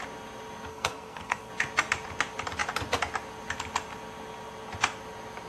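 Typing on a computer keyboard: a run of quick, uneven key clicks that stops a little after four and a half seconds in, over a faint steady hum.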